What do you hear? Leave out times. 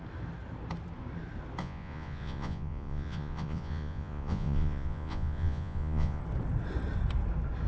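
Bicycle being ridden uphill, heard from a camera mounted on it.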